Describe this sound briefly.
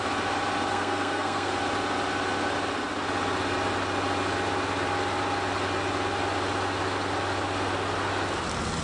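Dewulf Potato4CE self-propelled potato harvester at work: its diesel engine running steadily under load together with the even clatter and hiss of its conveyors and cleaning section. The engine's tone shifts slightly a few times.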